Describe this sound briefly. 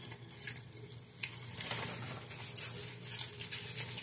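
Soft crackling and rustling with scattered small clicks: a sub sandwich being lifted off its paper wrapper and eaten.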